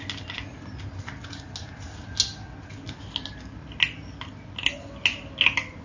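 Kitten chewing dry kibble from a plastic bowl: faint, irregular crisp crunches and clicks, about half a dozen of them, most in the second half.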